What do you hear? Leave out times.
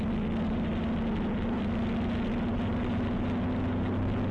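1985 Suzuki GS 700 ES's inline-four engine running at a steady cruise, its pitch drifting only slightly up and down, under a loud, steady rush of wind and road noise.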